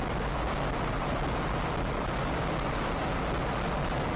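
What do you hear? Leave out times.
Loud, steady road and wind noise inside a car cruising at highway speed, as picked up by a dash cam's microphone, with no change in pitch or level.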